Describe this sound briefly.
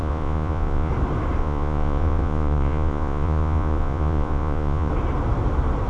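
Road noise inside a car's cabin at highway speed: a steady low rumble of tyres on pavement.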